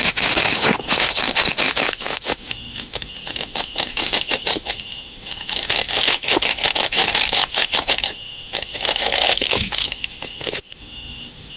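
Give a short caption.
Dry firewood and twigs being handled and broken to rebuild a campfire.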